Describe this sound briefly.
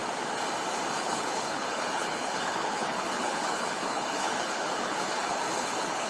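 Handheld gas torch flame hissing steadily while heating aluminum filler rod onto an outboard gearbox skeg.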